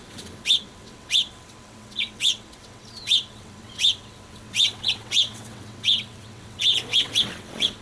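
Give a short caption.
House finches chirping.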